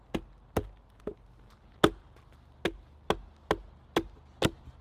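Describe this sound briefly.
Small axe chopping a point onto a wooden stake resting on a stump.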